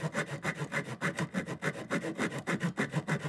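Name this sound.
hand saw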